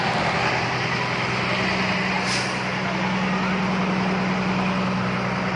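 A large fire tanker truck's engine running steadily at close range, a low even hum. A brief hiss cuts through about two seconds in.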